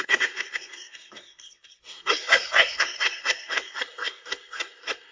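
A person laughing, high-pitched, in quick repeated bursts of about four a second, with a short pause near one and a half seconds in.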